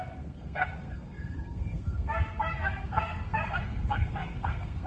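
Civet-hunting dogs barking: two single barks at the start, then from about two seconds in a fast run of barks, about three a second.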